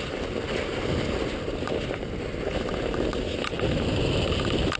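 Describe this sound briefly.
Mountain bike ridden over fresh, loosely packed snow on a rooty, rocky trail.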